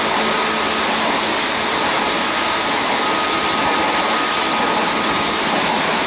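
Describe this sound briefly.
Tobu 1800 series electric train running at speed, heard from the vestibule deck of a motor car: a steady, loud rumble of wheels on rail mixed with traction-motor noise, with a faint steady whine in it.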